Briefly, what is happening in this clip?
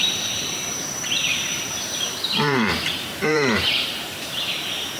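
Woodland ambience.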